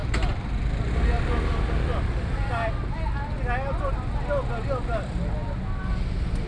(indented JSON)
{
  "title": "Guolian Rd., Hualien City - Outside the station",
  "date": "2014-01-18 14:14:00",
  "description": "Tourist, Traffic Sound, Train sounds, out of the station, Binaural recordings, Zoom H4n+ Soundman OKM II",
  "latitude": "23.99",
  "longitude": "121.60",
  "timezone": "Asia/Taipei"
}